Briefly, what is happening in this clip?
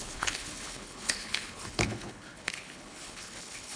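Crayfish shells cracking and clear plastic gloves crinkling as a cooked crayfish is pulled apart by hand.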